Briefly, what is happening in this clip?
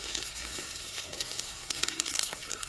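Lumps of jaggery tipped into hot desi ghee in an aluminium kadai and stirred with a wooden spatula.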